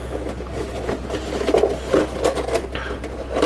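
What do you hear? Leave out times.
Cardstock box pieces being handled and pushed together: scattered taps and clicks with papery scraping and rubbing as the bottom of the paper box is worked into the top, a fit that doesn't go in.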